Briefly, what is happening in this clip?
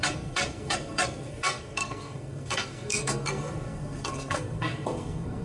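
Metal spatulas clanking rapidly on a large flat griddle (tawa) as meat is chopped and stirred, over a steady hiss of sizzling.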